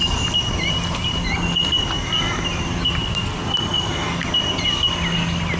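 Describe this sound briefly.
Pond-side ambience: a steady high-pitched insect trill pulsing rapidly throughout, with scattered bird chirps and calls over a faint low background noise.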